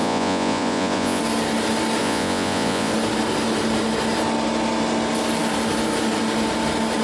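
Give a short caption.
Belt grinder running steadily, its belt rubbing on a workpiece held against the contact wheel: a constant motor hum under a grinding hiss.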